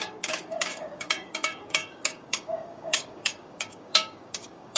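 Metal tongs clinking and scraping against a stainless steel steamer tray, many quick irregular taps with a short metallic ring.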